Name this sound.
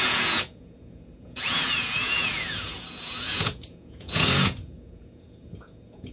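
drill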